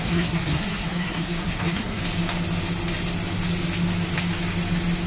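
Green chillies, chopped garlic and ginger frying in hot vegetable oil in a steel kadhai: a steady sizzle with scattered small pops and crackles, over a steady low hum.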